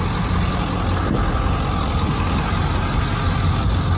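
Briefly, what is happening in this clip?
A truck engine idling steadily.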